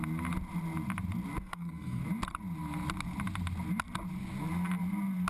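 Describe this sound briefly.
Sea-Doo personal watercraft engine running at speed.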